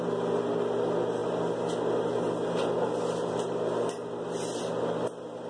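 Steady hum and whir of a small running motor, with short dips in level about three and a half and four and a half seconds in.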